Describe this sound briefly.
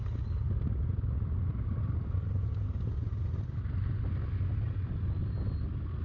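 Motorcycle engine running steadily, a constant low drone with some clatter over it.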